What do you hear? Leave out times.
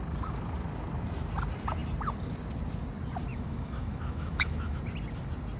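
Mallard duckling peeping: short, high, rising peeps scattered through, over a steady low rumble.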